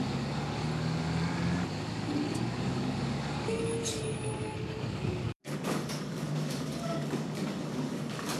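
Scania R590 truck's V8 diesel engine running steadily, a low hum with hiss. The sound drops out for an instant a little past halfway, then the engine carries on.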